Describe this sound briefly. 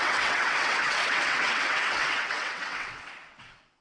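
Audience applauding.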